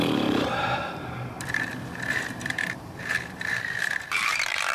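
A brief louder sound at the start, then a spinning fishing reel being cranked: its gears whir in short runs with pauses, louder near the end.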